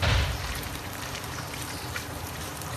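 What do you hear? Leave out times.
Small goby fish sizzling and crackling in hot oil in a nonstick frying pan.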